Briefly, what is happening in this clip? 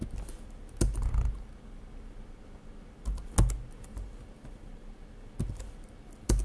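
Computer keyboard keystrokes and mouse clicks, scattered singly and in a few short runs of taps with pauses between.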